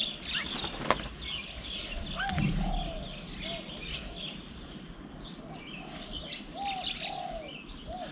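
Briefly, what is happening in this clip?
Mynas at a feeding table giving scattered short chattering calls and chirps, with wing flaps and a few sharp knocks as birds land and take off.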